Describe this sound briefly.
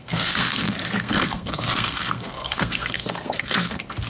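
Hands squeezing and poking slime.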